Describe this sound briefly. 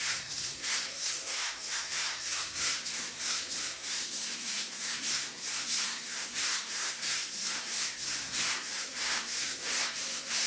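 Long-handled stiff-bristled brush scrubbing a wet, shampoo-foamed carpet pile in fast, even back-and-forth strokes, a loud rhythmic scratchy swishing.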